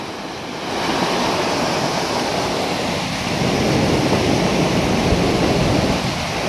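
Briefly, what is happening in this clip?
Small waterfall cascading between boulders in a rocky creek.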